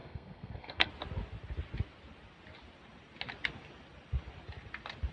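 Small plastic parts of a budget mini drone kit and its cardboard box being handled: scattered light clicks and taps, some in quick pairs, with a few dull knocks.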